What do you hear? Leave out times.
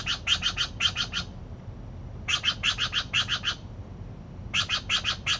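Steller's jays calling.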